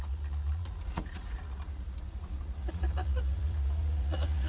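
1984 VW Westfalia camper van driving, heard from inside the cab: a steady low engine and road rumble that gets louder about three seconds in, with a few faint clicks over it.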